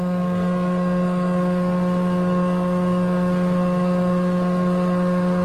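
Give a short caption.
Oliver 299-D 24-inch planer running with no board in it: the 5-horsepower direct-drive motor and four-knife cutterhead spinning with a steady hum.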